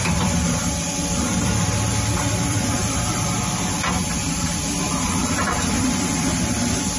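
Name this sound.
machining center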